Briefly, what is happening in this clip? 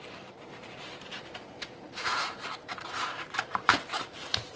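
Hands unpacking a trading-card box: scraping and rubbing as the dark insert is worked out of the box.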